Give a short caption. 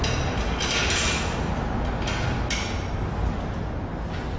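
Irregular sharp metallic clinks and taps in scattered clusters.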